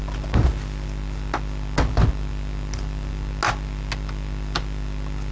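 About six sharp knocks and clicks of an HP ProBook 11 G2 laptop's plastic case being turned over and set down on a silicone repair mat, with a screwdriver laid on the case. The loudest knock comes about three and a half seconds in, over a faint steady hum.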